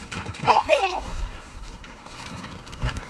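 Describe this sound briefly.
Short vocal sounds from a young child, with scuffing and rustling from movement on a dirt path through grass and leaves.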